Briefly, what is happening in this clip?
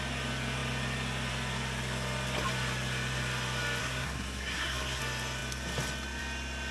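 Kubota BX23S compact tractor's three-cylinder diesel engine running steadily as the tractor works.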